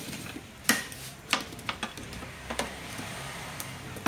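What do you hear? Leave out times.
Sharp, irregular clicks and knocks, about seven in all, as a car bumper is levered with a small hooked steel pry tool and pushed into its fitting against the body.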